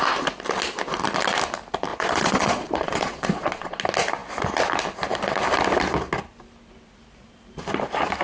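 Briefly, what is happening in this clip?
Plastic packaging crinkling and rustling as it is handled and opened by hand.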